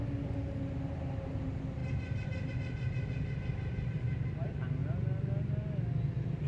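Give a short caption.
A motor running with a steady low rumble.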